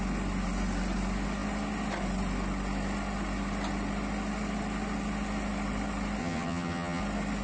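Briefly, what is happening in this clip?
JCB 3DX backhoe loader's Kirloskar diesel engine running steadily while the backhoe digs. A few short sharp knocks stand out over it.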